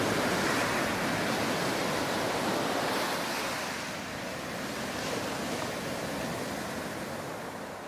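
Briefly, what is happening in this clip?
Ocean surf breaking and washing up a sandy beach.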